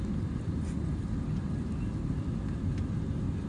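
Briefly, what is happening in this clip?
Steady cabin noise of an Airbus A320-family jet climbing after takeoff: an even, low rumble of engines and airflow heard inside the cabin over the wing.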